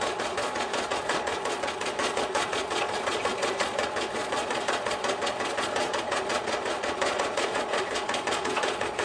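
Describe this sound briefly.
Benchtop drill press running steadily, its bit drilling holes through the soft plastic base of a socket outlet. A motor hum comes with a rapid, even ticking.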